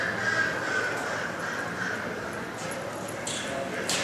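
Ducks quacking in broken runs over a murmuring crowd of spectators.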